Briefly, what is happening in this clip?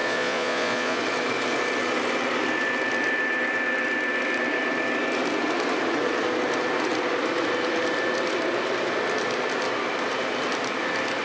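Model diesel locomotives and freight cars running on layout track: a steady mechanical rumble from motors and wheels, with a thin steady whine over it.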